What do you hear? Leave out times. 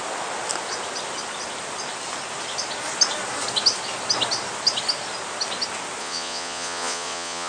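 Garden ambience: small birds chirping in short, high clusters, with a faint low buzz of an insect now and then. A few sharp knocks.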